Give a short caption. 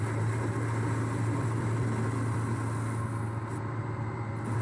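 Metal lathe turning a metal bar held between chuck and tailstock centre: the motor and spindle run steadily while the cutting tool takes a cut, the high cutting noise coming and going several times as the tool feeds.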